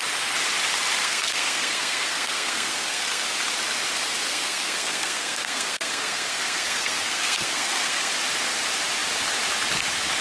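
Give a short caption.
Hurricane rain falling steadily as an even hiss.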